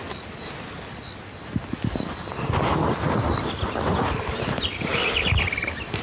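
A steady high insect trill runs throughout. From about one and a half seconds in, footsteps swish and scuff through grass and brush, the loudest thing heard.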